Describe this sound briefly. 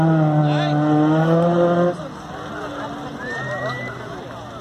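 A car engine revved hard.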